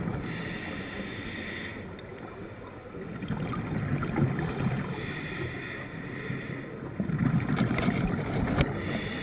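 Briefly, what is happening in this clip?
Scuba diver breathing through a regulator underwater.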